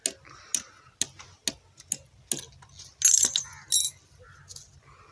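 Small hammer tapping on a steel plate, six light metallic taps about two a second, apparently straightening a small part, then a short metal rattle just past halfway as tools are handled.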